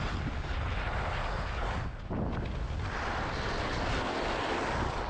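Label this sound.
skis on snow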